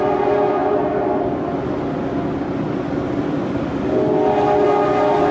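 Horn of a diesel ore train led by a pair of EMD GP38-2 locomotives, blowing for a grade crossing: several notes sounding together in one long blast that fades out about one and a half seconds in, then a second blast starting about four seconds in.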